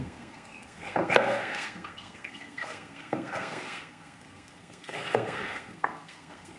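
Kitchen work: a knife chopping onion on a wooden cutting board and metal pots and pans being handled. It comes as a handful of separate clatters and knocks about a second or two apart.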